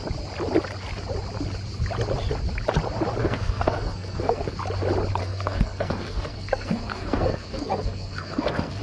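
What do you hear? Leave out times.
Double-bladed paddle stroking through lake water beside an inflatable canoe: irregular splashes and drips as the blades dip and lift, over a steady high buzz.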